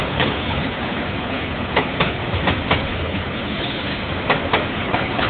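Railway wagon wheels rolling slowly over a rail joint, clicking in pairs as each bogie's two axles cross it, over a steady noise haze from a security camera's microphone.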